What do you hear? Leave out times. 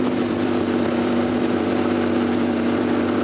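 Motor of a small wooden open boat running steadily under way.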